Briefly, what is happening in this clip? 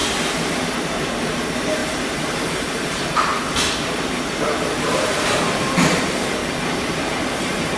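Steady mechanical din of working stationary engines.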